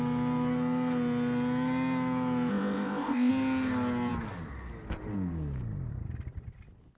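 Snowmobile engine held at high revs while climbing a powder slope. About four seconds in, the revs fall away sharply and the engine winds down as the sled tips over. A knock and rough snow noise follow, and it goes fairly quiet near the end.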